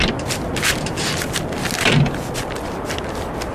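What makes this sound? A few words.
truck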